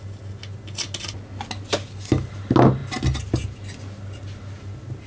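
Small plastic and metal RC car kit parts clicking and tapping against each other and the chassis as they are fitted by hand during assembly, with a louder knock a little before three seconds in.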